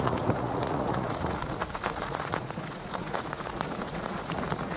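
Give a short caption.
Steady rain pattering in many close drop clicks.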